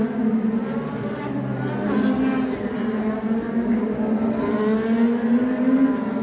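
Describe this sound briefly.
IndyCar race cars' twin-turbo V6 engines running at speed, several at once, their pitch rising and falling as the cars accelerate through the turns and pass by.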